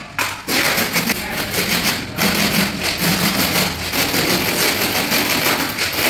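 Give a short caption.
A steel spreader box and a notched trowel scrape and comb wet cement tile adhesive across a concrete floor in irregular strokes.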